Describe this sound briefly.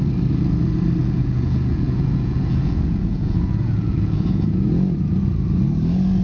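Motorcycle engine running at low road speed through tight hairpin bends.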